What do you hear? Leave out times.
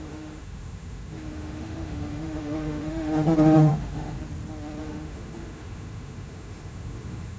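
A flying insect buzzing around the microphone.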